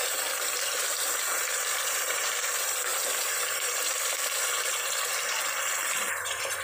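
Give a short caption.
Fresh pork belly pieces sizzling in hot oil with sautéed garlic and onion in a pot.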